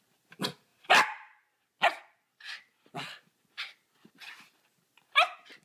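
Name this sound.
dog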